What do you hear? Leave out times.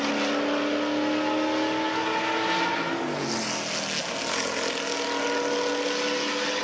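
Big-block V8 engines of Can-Am race cars running hard, the engine note climbing as they accelerate and dropping back at gear changes.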